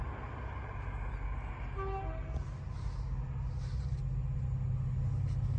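Approaching freight train: a low locomotive hum and rumble growing steadily louder as it nears. A brief, faint two-note horn sounds from the distance about two seconds in.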